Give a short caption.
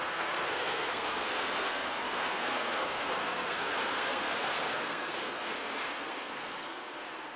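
Boeing 787-9 airliner on final approach with its gear down, jet engines passing close.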